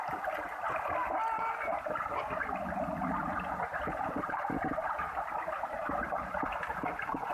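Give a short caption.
Shallow stream water running and gurgling over rocks around wading feet.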